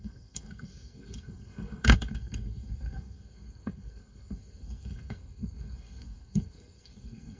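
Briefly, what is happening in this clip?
Handling noise of a plastic dash-camera mount being fitted around a rear-view mirror stem: light rubbing and fumbling with scattered clicks and knocks.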